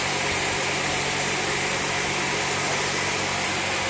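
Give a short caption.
Steady drone of running machinery, a constant low hum.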